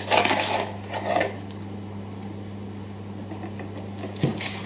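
Cardboard packaging being handled: a small cardboard box is lifted out of a carton with scraping rustles in the first second and a half, then two light taps near the end as it is set down, over a steady low hum.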